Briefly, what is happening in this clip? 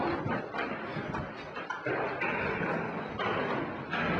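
Scuffling, rustling and irregular thumps of quick movement, with handling noise from a jostled handheld camera.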